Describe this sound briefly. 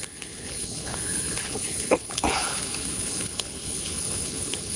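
Small wood campfire burning with a steady hiss and scattered crackles under a metal spit of chicken being turned.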